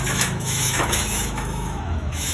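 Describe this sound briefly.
Banarasi handloom with an overhead jacquard mechanism clattering as it weaves: a run of repeated wooden knocks and clacks at an uneven beat.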